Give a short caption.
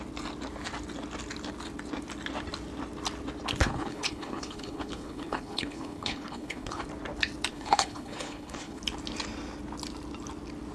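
Two people chewing and biting food, with many short crunches and clicks of fingers and a spoon against plates, over a steady low hum.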